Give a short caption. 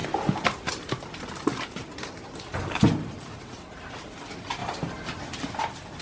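Goats moving about a wooden pen with straw bedding: scattered hoof knocks and rustling.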